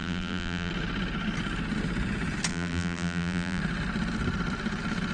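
Small boat's outboard motor idling steadily, with one sharp click about two and a half seconds in.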